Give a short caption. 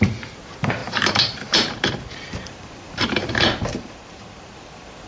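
Steel T-handle spark plug wrench clinking and rattling in several short bursts as a new spark plug is threaded in and tightened.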